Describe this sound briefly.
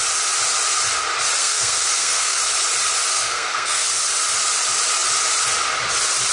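Airless paint sprayer spraying primer through a pole-mounted gun.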